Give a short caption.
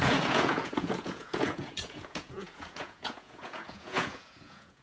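Knocks, rustling and clicks of things being handled and moved.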